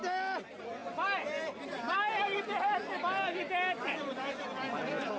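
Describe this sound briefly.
Many mikoshi bearers' voices calling out a short, rapidly repeated carrying chant.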